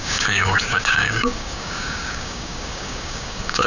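A voice speaking softly, close to a whisper, for about a second starting about half a second in, with low background hiss after it and more speech starting near the end.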